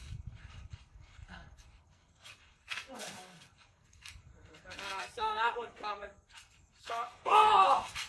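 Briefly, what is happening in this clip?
Boys' voices shouting and grunting in short, wordless calls while wrestling on a trampoline, with a few dull thumps of bodies landing on the trampoline mat.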